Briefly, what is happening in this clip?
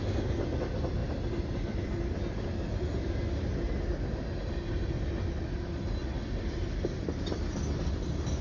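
Freight cars rolling past at close range: a loud, steady rumble of steel wheels on rail, with a few scattered clacks over the rail joints.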